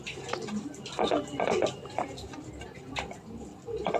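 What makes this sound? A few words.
cloth handling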